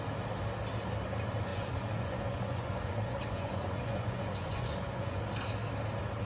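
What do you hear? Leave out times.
A steady low mechanical hum throughout, with a few faint, short, soft sounds as the membrane is peeled off raw liver by hand.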